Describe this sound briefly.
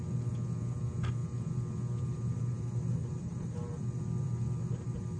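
Dental lab vibrator running with a steady, even hum as dental stone is vibrated into an impression to pour a model.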